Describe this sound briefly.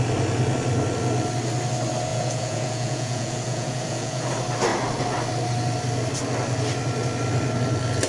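Roper top-load washing machine on its spin cycle: the motor and transmission hum steadily as the basket spins, spinning well on a new motor coupler.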